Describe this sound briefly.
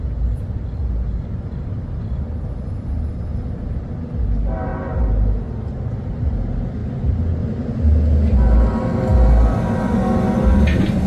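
Diesel locomotive horn sounding for a grade crossing.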